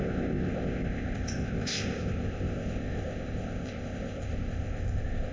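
Spaghetti being plated with metal tongs from a stainless steel pan: wet, squishy noodles sliding and light clinks of the tongs against the pan, with one short sharper scrape about one and a half seconds in, over a steady low background hum.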